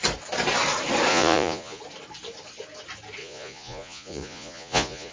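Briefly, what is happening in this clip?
Lovebirds moving about a wire cage floor: irregular clicks, taps and short scuffling bursts, with a few brief high chirps.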